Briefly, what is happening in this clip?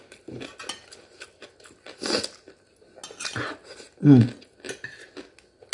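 Eating rice by hand from a ceramic plate: fingers scrape and tap the plate gathering food, with small clicks and chewing.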